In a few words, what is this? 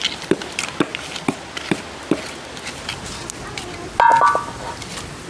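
campfire embers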